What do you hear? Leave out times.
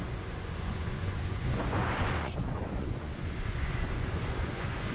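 Motor scooter underway at road speed: steady wind buffeting the microphone over the scooter's engine, with a couple of brief louder whooshes.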